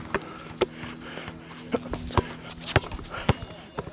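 Basketball bouncing on an outdoor hard court: a string of sharp thuds at uneven spacing, about one every half second.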